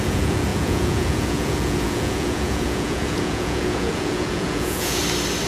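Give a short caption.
BART train standing at an underground platform with its doors open: a steady low rumble with a constant hum.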